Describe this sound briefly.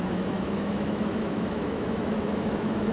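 EU07 electric locomotive hauling a loaded container train as it pulls away.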